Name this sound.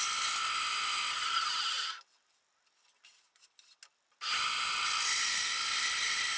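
band saw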